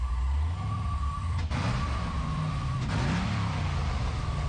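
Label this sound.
car exhaust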